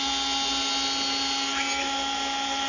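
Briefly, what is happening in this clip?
CNC mill spindle running with a small end mill cutting aluminium plate: a steady machining whine with several constant tones, and a few brief chirps along the way.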